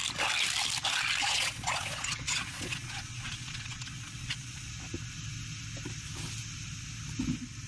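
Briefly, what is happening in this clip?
Snail shells clattering and clinking against each other in irregular bursts, with a few sharper knocks and a little water sound.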